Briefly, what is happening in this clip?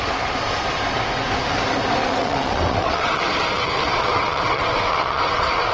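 Freight train's hopper and tank cars rolling slowly past: a loud, steady rumble of steel wheels on the rails, with a few clicks and knocks.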